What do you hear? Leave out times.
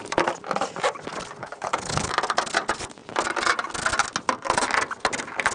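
Cordless DeWalt drill-driver running in repeated short bursts, backing out small trim-head screws that hold old wooden baseboard to steel studs.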